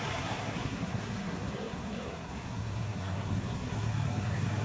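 Vehicle engine running steadily at low speed, a low hum heard from on board, growing a little louder about three seconds in. A brief dropout right at the start.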